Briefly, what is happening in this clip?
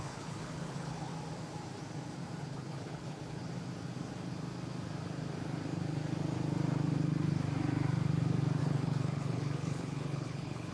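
Road traffic.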